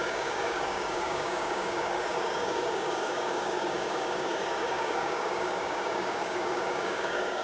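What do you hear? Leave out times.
Electric kettle heating water, a steady loud rushing hiss, over the quieter steady run of a canister vacuum cleaner.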